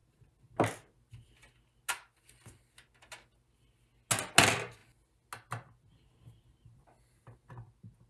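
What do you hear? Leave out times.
Clicks, knocks and scrapes of a Dell Wyse 5060 thin client being taken apart by hand: screws turned out with a screwdriver, and the plastic side cover and metal chassis handled on a desk.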